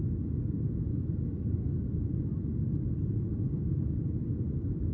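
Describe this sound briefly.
Steady, loud low rumble inside the cabin of a Boeing 737-800: CFM56 jet engine and airframe noise as heard from a passenger window seat, holding even with no rise or fall.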